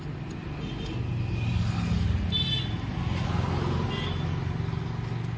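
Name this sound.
vehicle engine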